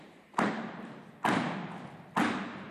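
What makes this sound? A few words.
thud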